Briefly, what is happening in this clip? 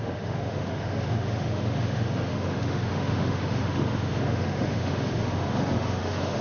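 Gator utility vehicle's engine running steadily while driving.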